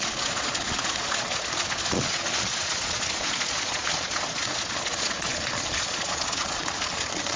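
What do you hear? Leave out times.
Arcing jets of a water fountain splashing steadily into a shallow tiled pool, a constant splashing hiss.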